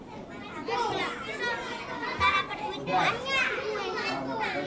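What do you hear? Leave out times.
Young children chattering and calling out in high voices, several talking over one another.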